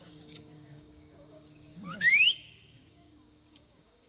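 A single loud whistle rising steeply in pitch, about half a second long, about two seconds in, over a steady high-pitched drone of insects and a faint low hum.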